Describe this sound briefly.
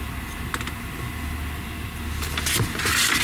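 Pencil writing on workbook paper, in stretches of soft scratching strokes.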